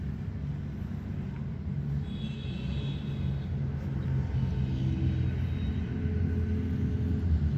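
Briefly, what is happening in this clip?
A steady low engine drone runs throughout.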